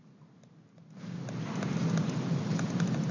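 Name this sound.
microphone rustle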